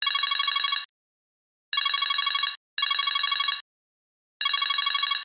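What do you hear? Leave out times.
Mobile phone ringing with a classic telephone-bell ringtone: trilled rings in pairs, ring-ring, pause, three pairs in all.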